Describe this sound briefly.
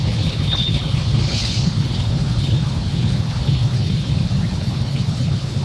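Outdoor ambience.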